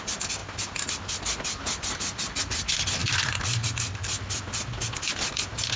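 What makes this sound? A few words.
spray can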